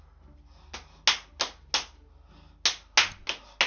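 Sharp hand slaps in two quick sets of four, about three a second with a short pause between the sets. These are the rhythmic fist-into-palm beats counting off rounds of rock-paper-scissors.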